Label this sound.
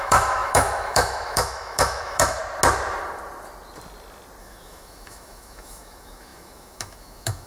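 hatchet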